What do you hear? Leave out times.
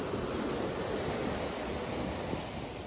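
Gulf of Mexico surf.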